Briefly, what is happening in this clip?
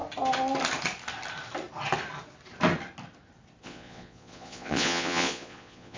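A toddler's short, wordless voice sounds.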